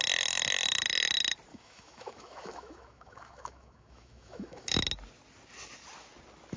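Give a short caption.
Fly reel's click-and-pawl drag buzzing as line is pulled fast off the spool.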